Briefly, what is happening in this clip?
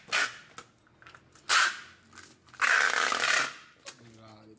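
Clear packing tape pulled off a handheld tape dispenser and pressed onto a cardboard box, in four pulls.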